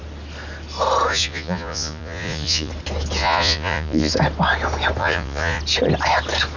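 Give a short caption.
Footsteps.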